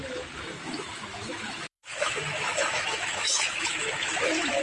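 Floodwater flowing and trickling over a ledge, a steady wash of water. It breaks off about two seconds in, giving way to a steadier background hiss with a single sharp click and faint voices near the end.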